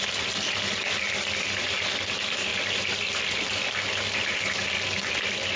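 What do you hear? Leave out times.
Two whole gilthead sea bream frying in shallow oil on low heat, a steady sizzle with scattered crackles and ticks, as a wooden spatula turns them in a nonstick pan.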